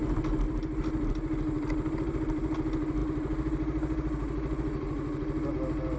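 KTM motorcycle engine running at a steady pitch while the bike rides along, its exhaust giving a fast, even pulsing note.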